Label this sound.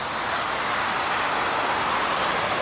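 fuel door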